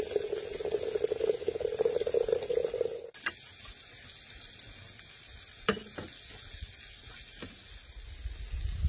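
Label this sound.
pouring water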